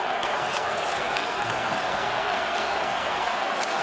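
Steady crowd noise from a packed outdoor hockey stadium, with a few faint clicks from the play on the ice.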